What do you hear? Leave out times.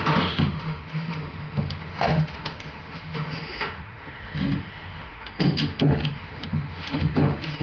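Scattered clicks and knocks of a plastic Kreg pocket-hole jig being handled, set on a wooden 2x4 and clamped down, with wood knocking against the bench.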